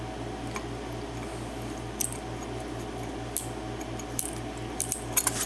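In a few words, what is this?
lock pins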